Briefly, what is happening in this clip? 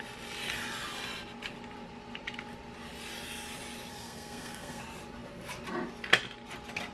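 Hands handling corrugated plastic and foam boards on a cutting mat: rubbing and scraping with scattered light taps and clicks.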